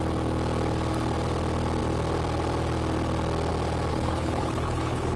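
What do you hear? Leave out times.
Single-engine light aircraft's engine and propeller running at a steady, unchanging drone, heard from inside the cockpit.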